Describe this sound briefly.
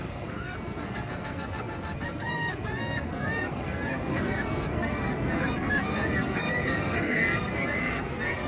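Gulls calling in a rapid run of short, repeated squawks over steady breaking surf.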